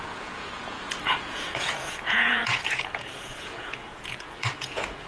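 Metal spoon scraping and clinking against a plate of chatpate, with two sharp clinks about two and a half and four and a half seconds in, amid soft eating sounds.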